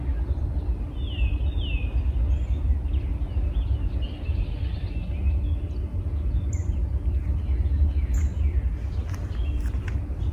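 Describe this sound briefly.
Lakeside outdoor ambience: a steady low rumble of background noise with songbirds calling.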